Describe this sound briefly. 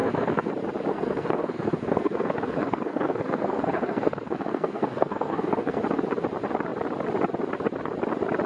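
Arno Silence Force 40 cm (VF40) electric fan running at medium speed: a steady, loud rush of its airflow blowing straight onto the microphone, with air moving at about 36 km/h.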